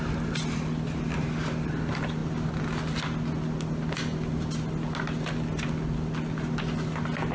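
Scattered small sharp clicks and taps of plastic Lego bricks being picked up and set down on a wooden table, over a faint steady hum.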